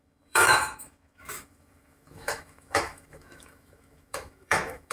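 Metal spoon and kitchenware against the kadhai while homemade fresh cream is spooned in: one loud clatter about half a second in, then a series of light, irregular taps and scrapes.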